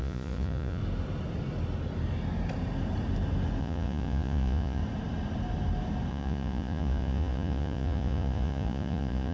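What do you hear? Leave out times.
Steady low rumble of a moving road vehicle, with a few faint clicks.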